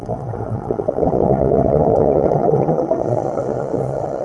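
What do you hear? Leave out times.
Scuba diver breathing underwater through a regulator: two long bubbling exhalations.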